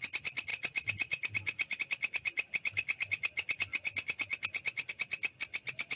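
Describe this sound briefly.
Walang kecek katydid (green bush cricket) calling: a fast, even train of sharp, high-pitched clicks.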